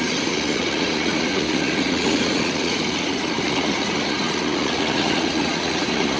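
Covered hopper cars of a freight train rolling past over the rails, a loud, steady rumble of wheels and cars.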